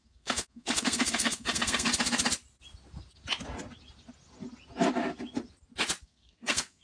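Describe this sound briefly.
Wooden MDF panels knocked and handled while a subwoofer box is put together.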